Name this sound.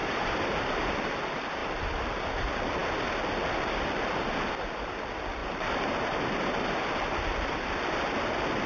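ocean waves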